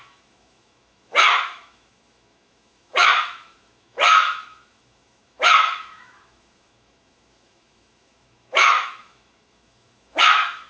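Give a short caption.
A puppy barking.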